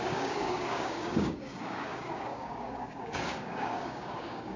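FRC competition robot driving fast across carpet, its electric drive motors and wheels running with a steady whining, scuffing noise. A sharp knock comes about one and a half seconds in, and a short burst of hiss about three seconds in.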